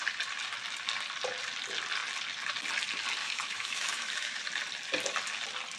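Dried anchovies (ikan bilis) frying in hot oil in a wok: a steady sizzle with fine crackling as a wooden spatula stirs them, with a couple of brief knocks of the utensils against the pan.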